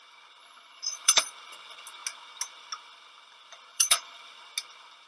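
Sharp metallic clinks and ticks from a small lathe slicing brass nut blanks off bar stock: two loud double clinks, about a second in and again about four seconds in, with lighter ticks between, over a faint steady hum.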